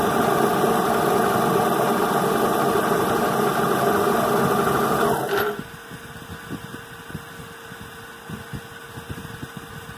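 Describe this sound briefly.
Hobby CNC mill's spindle running.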